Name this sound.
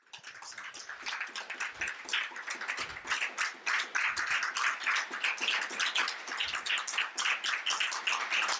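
applause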